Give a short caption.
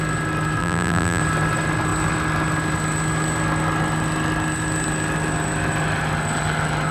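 ICE high-speed electric train passing at speed with a loud, even rushing noise.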